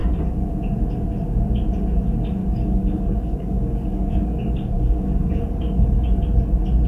sunny day, snow is melting on the roof, geophone on rain pipe